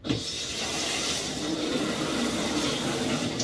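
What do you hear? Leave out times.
A few knocks and clatters.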